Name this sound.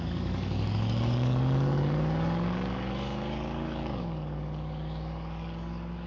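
truck exhaust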